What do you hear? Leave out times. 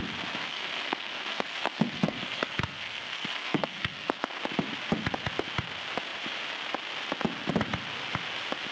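Aerial fireworks bursting into crackling stars: a dense, continuous crackle of countless tiny pops, with louder bangs scattered through.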